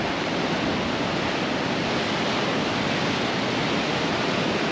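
Ocean surf: a steady, even rush of waves breaking.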